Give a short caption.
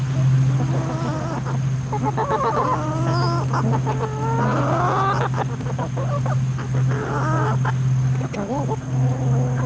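A flock of hens clucking and calling as they forage.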